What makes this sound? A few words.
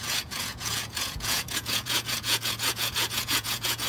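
wood cutting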